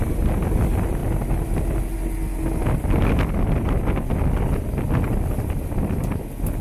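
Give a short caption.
Fishing boat's engine running steadily at sea, with wind buffeting the microphone.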